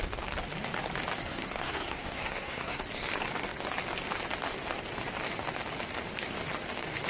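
Steady rain falling, with many separate drops heard as short sharp ticks.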